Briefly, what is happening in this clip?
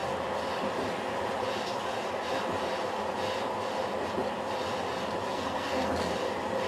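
City tram running along street rails, heard from on board.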